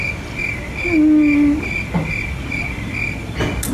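Cricket chirping in a steady pulse, about three chirps a second, with a person's short hum about a second in and a brief click near the end.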